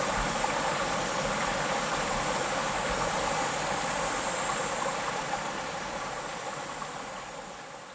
TaoMi River, 紙寮坑桃米里 - The sound of the river
Insect sounds, The sound of the river, The sound of thunder
Zoom H2n MS+XY +Spatial audio
Nantou County, Taiwan, 27 July 2016, 15:58